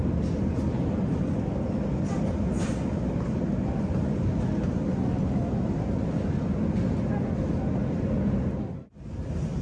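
Steady low rumble of a loaded shopping cart rolling across a store floor, with a brief sharp rustle-knock at the start as a bag of baby carrots is dropped into the cart. The sound cuts out briefly near the end.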